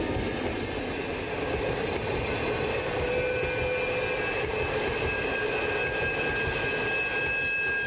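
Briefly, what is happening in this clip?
Passenger train passing close by: an EF65 electric locomotive hauling old-type passenger coaches, a heavy rolling rumble with wheels clattering over the rail joints.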